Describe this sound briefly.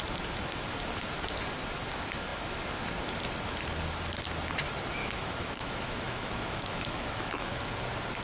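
Light, irregular clicks and small scratches of a kitten playing with a metal bead chain in a woven basket, over a steady hiss.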